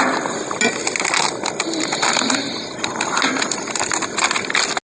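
Knife slicing a red bell pepper on a plastic cutting board: a run of light, crisp cuts and taps, the sharpest about a second in. The sound cuts out abruptly near the end.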